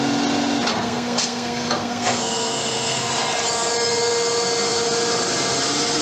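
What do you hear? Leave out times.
Mechanical whirring and humming of an automated car-parking garage lift.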